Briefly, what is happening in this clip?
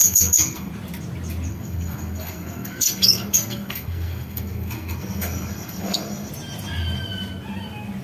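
Velvet-fronted nuthatch calling.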